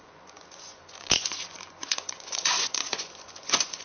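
Packaging crinkling and tearing as a Blu-ray steelbook is unwrapped by hand. There is a sharp loud snap about a third of the way in, a busy stretch of crinkling, and another sharp snap near the end.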